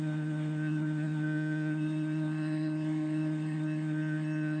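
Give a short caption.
Electric motor and propeller of a Skywalker FPV plane in flight, heard loud from the onboard camera.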